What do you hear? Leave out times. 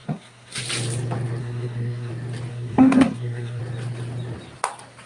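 Twin-tub washing machine's motor humming in on-off runs.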